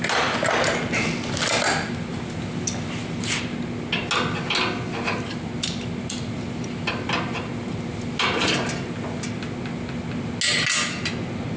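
Scattered light metallic clicks and taps of a small wrench working the steel guide blocks and their screws on a band saw's upper blade guide, with two sharper clinks close together near the end.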